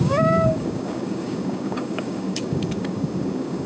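A child's short, high-pitched squeaky character voice about half a second in, rising and then held like a meow, followed by a few faint clicks of small plastic toy figures being handled.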